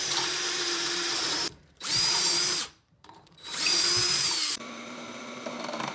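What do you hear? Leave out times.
Drill boring holes in wood, mostly a drill press. First come three quick runs of sharp clicking strokes.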